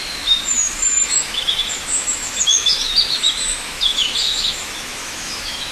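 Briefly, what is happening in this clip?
Several small birds chirping and trilling in quick, scattered calls over a faint steady hiss.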